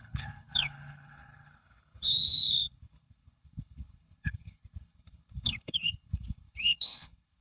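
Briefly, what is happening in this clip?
Oriental magpie-robin (kacer) singing.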